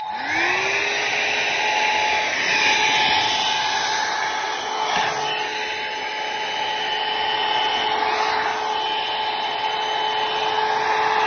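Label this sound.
hair dryer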